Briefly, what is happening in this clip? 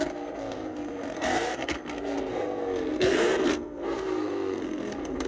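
A Ford Mustang's engine revved again and again.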